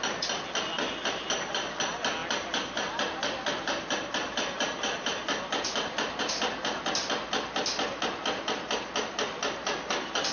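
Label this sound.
hydraulic breaker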